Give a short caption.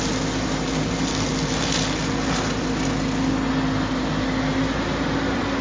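Volvo EWR150E wheeled excavator running with its hydraulic forestry mulcher head spinning, giving a steady hum.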